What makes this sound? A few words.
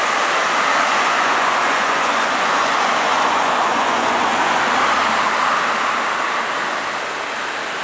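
jet engine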